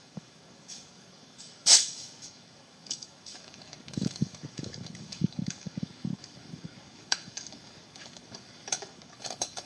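Handling noise at an outboard's powerhead between compression readings: one sharp click about one and a half seconds in, then scattered light clicks and soft knocks as hands work among the spark plug leads. The engine is not cranking.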